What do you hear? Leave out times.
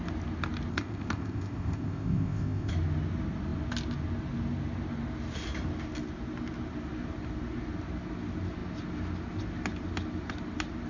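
Scattered small clicks and taps of laptop parts being handled while the motherboard is freed, over a steady low hum.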